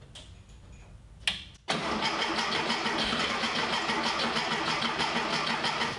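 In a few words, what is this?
car engine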